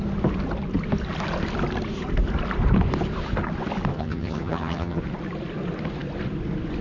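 Water sloshing and splashing around a Vibe Sea Ghost 130 kayak as it is brought into shallow water, with wind buffeting the microphone. A louder low gust or surge comes about three seconds in.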